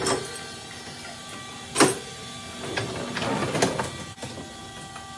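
Dishes clinking and a dishwasher's wire racks rattling on their rails as the bottom rack is unloaded and slid in and the top rack pulled out. There is a sharp clink a little over one and a half seconds in, then a stretch of rattling clatter for about a second and a half.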